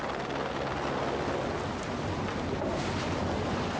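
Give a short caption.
Steady rushing wind and water noise over a low, steady engine hum, as from a vessel or aircraft alongside a ship at sea.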